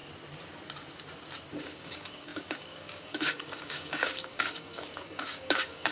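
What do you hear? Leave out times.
A hand mixing rice and potato curry in a stainless steel bowl, quiet.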